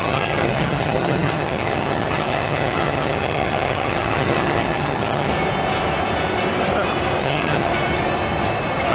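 Steady road and engine noise inside the cabin of a moving coach bus, with faint voices in the background.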